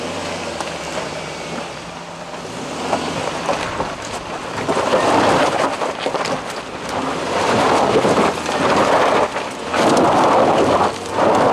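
Suzuki Jimny climbing a steep rocky track: the engine pulls under load while the tyres scrabble on loose dirt and stones. About halfway through, the noise of spinning wheels and flung gravel grows loud and comes in repeated surges.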